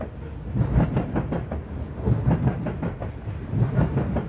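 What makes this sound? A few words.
freight train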